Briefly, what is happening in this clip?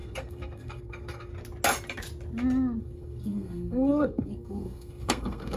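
Tableware and utensils clinking against dishes and a metal pot as people eat, a handful of sharp clicks spread through, with short murmured voice sounds between them.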